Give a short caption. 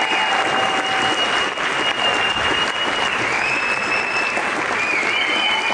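Concert audience applauding loudly and steadily after a band piece.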